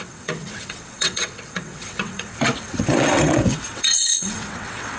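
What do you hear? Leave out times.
Clicks and clinks as the 5/8-inch oil drain plug of a 2003 Lincoln LS is worked loose.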